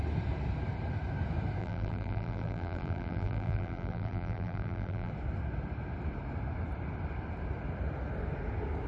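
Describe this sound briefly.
Freight train's covered hopper wagons rolling past on the rails: a steady rolling rumble with a faint thin high whine over it, easing slightly as the last wagons go by.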